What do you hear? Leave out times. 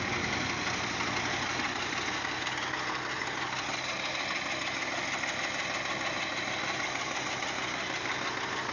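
Wheat thresher running steadily, the drone of its driving engine mixed with the whir of the drum and fan and the hiss of chaff and straw being blown out.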